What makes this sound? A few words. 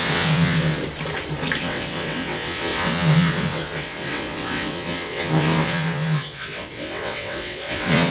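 pouring liquid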